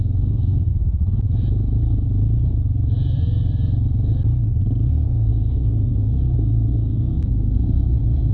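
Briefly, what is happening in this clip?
Dirt bike engine running while riding over a rocky trail, heard through an onboard camera with heavy low rumble and clattering from the stones. The sound changes abruptly several times where clips are cut together.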